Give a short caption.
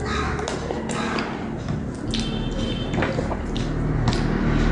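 Close-up eating sounds: a mouth sucking and chewing at a mutton shank bone and mouthfuls of rice, with many short wet smacks and clicks and a few brief squeaky slurps.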